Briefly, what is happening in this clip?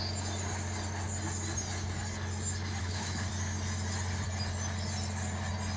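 Crawler tractor's diesel engine running steadily under load as it pulls a deep plough through dry soil, with the noise of its steel tracks.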